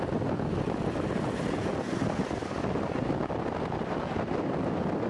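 Steady wind buffeting the microphone from a moving car, over the rumble of road and engine noise.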